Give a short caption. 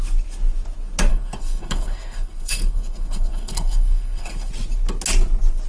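Hands working on a be quiet! CPU tower air cooler and its fan inside a PC case, making a string of small clicks and taps of plastic and metal. Three sharper clicks stand out.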